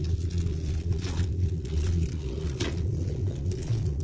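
Plastic packaging crinkling in a few short crackles as a product is handled, over a steady low background hum.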